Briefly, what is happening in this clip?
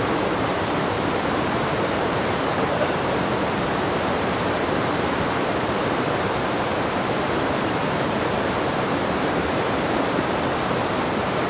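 Mountain stream rushing over boulders and through riffles, a steady rush of water.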